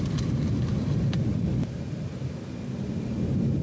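Wind buffeting the microphone: an uneven low rumble with a few faint clicks.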